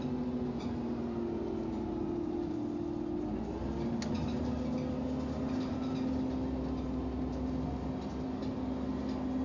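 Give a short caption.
Irisbus Citelis 18 articulated bus running on its Iveco Cursor 8 natural-gas engine with Voith automatic gearbox.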